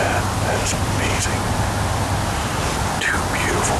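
A person whispering faintly: a few short hissy syllables, over a low steady hum.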